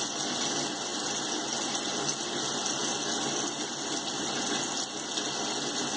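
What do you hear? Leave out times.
Thin stream of tap water running steadily from a bathroom sink faucet and splashing onto the drain.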